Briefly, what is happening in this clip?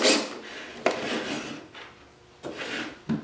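Cordless drill driving screws through a metal license plate into a wooden birdhouse, in several short bursts.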